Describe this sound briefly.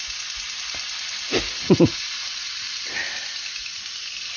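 Lawn sprinkler spraying water in a steady high hiss, with water falling over a dog standing in the spray.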